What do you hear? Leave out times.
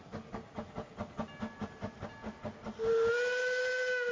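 Small steam locomotive No. 242 working steadily.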